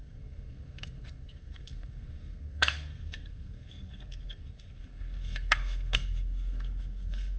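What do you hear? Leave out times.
Scattered clicks and scrapes of a screwdriver prying at a chainsaw's plastic oil-pump drive gear to work it loose.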